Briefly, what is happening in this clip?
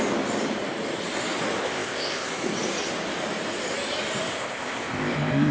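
Several radio-controlled race trucks running laps together: high motor whines rise and fall as they speed up and slow through the corners, over a steady din.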